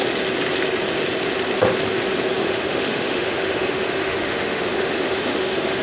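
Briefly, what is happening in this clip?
Mixed greens sizzling in a nonstick frying pan: a steady crackling hiss with small pops, over a faint steady hum.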